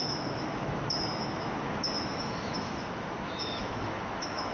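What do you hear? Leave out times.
Outdoor urban ambience.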